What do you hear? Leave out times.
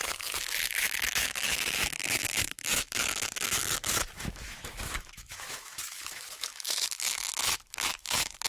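Velcro hook-and-loop fastener, a black loop circle on a red hook strip, being peeled apart and pressed back together again and again close to the microphone: dense, crunchy ripping crackle, with a few brief quieter pauses between pulls.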